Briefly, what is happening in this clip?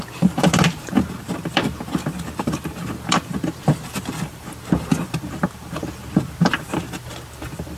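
Scattered clicks and knocks of hands working a screw against the plastic heater box housing under a dashboard, trying to get it to thread; the screw won't start.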